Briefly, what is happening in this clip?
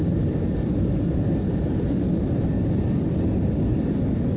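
Airbus A330-200 cabin noise in flight, heard from a window seat: a steady low rumble of jet engines and rushing air, unchanging throughout.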